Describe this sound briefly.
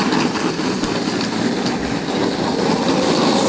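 Lego City high-speed passenger train's battery-powered train motor running.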